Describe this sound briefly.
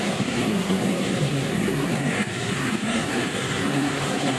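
Pure stock dirt-track race cars running in a pack, several engines overlapping and each repeatedly rising and falling in pitch as the drivers get on and off the throttle.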